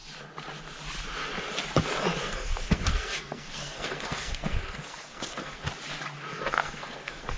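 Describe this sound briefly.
Boots and hands scuffing and tapping on rock while scrambling, with gear rustling close to the microphone.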